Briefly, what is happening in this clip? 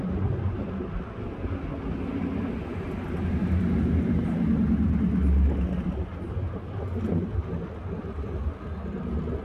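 City street traffic and road noise heard while moving, a steady rush that swells and fades.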